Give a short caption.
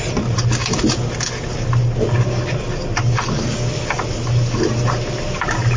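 Small scattered clicks and scrapes of a gloved hand unscrewing a car's radiator drain plug, over a steady low hum.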